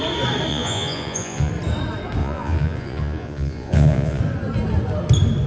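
Volleyball being struck in an echoing gym: two sharp smacks about a second and a half apart in the second half, over thuds of play and short high sneaker squeaks on the hardwood floor.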